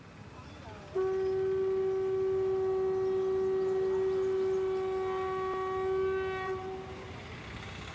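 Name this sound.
horn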